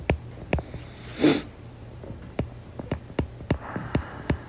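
Stylus tip ticking on a tablet's glass screen while handwriting, irregular sharp taps a few tenths of a second apart, with a short sniff about one and a half seconds in.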